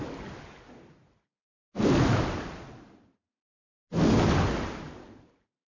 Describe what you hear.
Water Whoosh
swash, woosh, swhish, swish, swosh, water, whoosh